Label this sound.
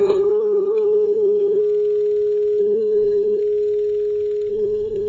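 music tone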